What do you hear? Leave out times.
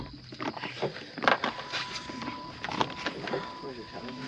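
Knocks and thumps of a large barramundi being handled and laid on a measuring mat on a boat deck.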